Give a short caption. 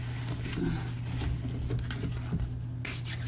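Hands rubbing and shifting fabric and paper on a craft cutting mat.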